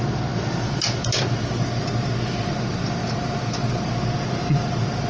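A steady hum, with two light sharp clicks about a second in and a smaller knock near the end: a screw and screwdriver clicking against a Wi-Fi card's metal bracket in a PC case.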